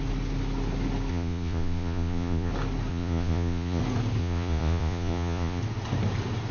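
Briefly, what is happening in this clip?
Heavy diesel engine of earthmoving machinery running steadily.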